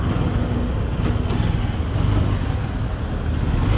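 Motorcycle running as it pulls away and rides along a street, with its engine under a steady rush of wind and road noise on the rider's action-camera microphone.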